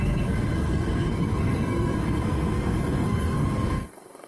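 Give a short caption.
Aérospatiale AS365 Dauphin twin-turbine helicopter running. First comes a loud, dense rotor and turbine noise heard inside the cockpit.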